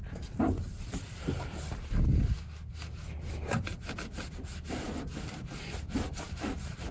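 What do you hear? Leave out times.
Cloth wiping and rubbing over the metal panel inside a pickup's wheel well, in repeated strokes.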